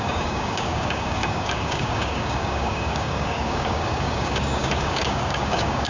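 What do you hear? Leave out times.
Scattered small metallic clicks and taps from hands working the carburetor's choke linkage and mounting hardware on a Briggs and Stratton lawnmower engine, over a steady low hum.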